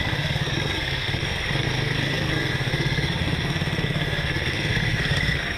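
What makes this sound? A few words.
motorcycle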